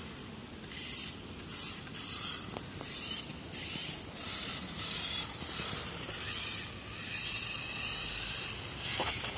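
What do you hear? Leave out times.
Traxxas radio-controlled rally car's electric motor and geartrain whining, rising and falling in pitch in repeated bursts as the throttle is worked.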